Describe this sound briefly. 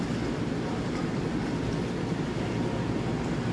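Steady low rumble and hum of a Long Island Rail Road M9 electric train standing at the platform with its doors open.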